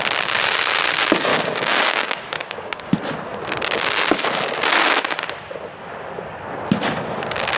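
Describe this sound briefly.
A 500-gram, 15-shot consumer fireworks cake (Supreme Fireworks 'Breakthrough') firing shell after shell.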